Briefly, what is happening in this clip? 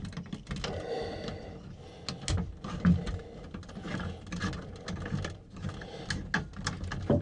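Flathead screwdriver tightening the pump wires' terminal screws in a well pump control box.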